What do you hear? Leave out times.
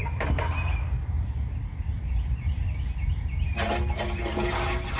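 Water poured from a bucket into the top of a vertical PVC pipe riser of a gravity-fed poultry-nipple waterer.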